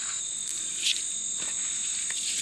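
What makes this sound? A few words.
insects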